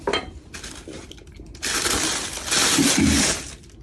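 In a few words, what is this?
tissue paper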